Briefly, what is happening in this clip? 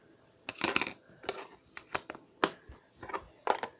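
Plastic slime tubs handled on a table: slime pressed into a clear round tub, its lid fitted on, and the next container picked up, giving a string of sharp clicks and knocks.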